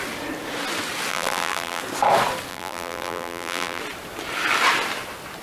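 Handling noise from a removed outboard-motor hood being turned over in the hands: a few light knocks and rustles, with the sharpest tap about one and a half seconds in.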